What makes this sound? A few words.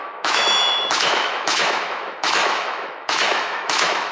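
gunfire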